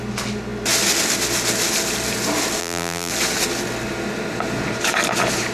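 Sliced green onions rustling and crunching as they are tossed in a plastic bowl, with sharp clicks of metal tongs a few times near the middle, over a steady kitchen hum.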